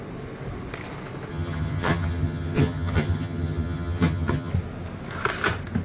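A cordless stick vacuum being handled and clicked into its wall-mounted charging dock: a string of about ten hard plastic knocks and clunks, the loudest two about one and a half and two and a half seconds in.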